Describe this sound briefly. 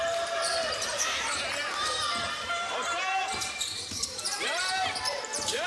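Basketball game in a gymnasium: sneakers squeaking over and over on the hardwood court as players run and cut, a ball being dribbled, and voices from players and spectators.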